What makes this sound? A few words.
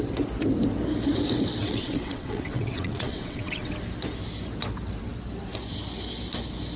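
rain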